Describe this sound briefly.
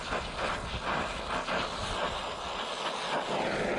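Oxy-fuel torch flame running steadily while preheating the joint of a cast iron skillet's broken handle before welding.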